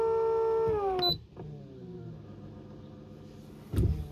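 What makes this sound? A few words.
hydraulic pump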